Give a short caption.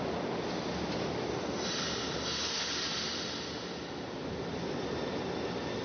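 São Paulo Metro train pulling into a station and slowing to a stop: a steady rumble of wheels and running gear.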